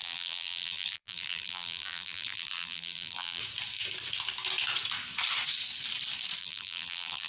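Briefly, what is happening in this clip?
Whole peeled boiled eggs frying in hot oil in a steel kadhai.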